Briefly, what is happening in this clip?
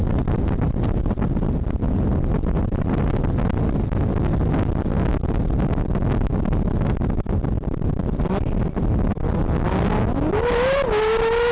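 Loud steady rush of wind buffeting the microphone over motorcycle engine and road noise while riding.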